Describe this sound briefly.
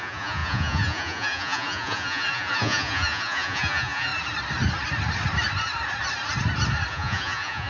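A large flock of geese flying overhead, a dense continuous chorus of honking calls from many birds at once.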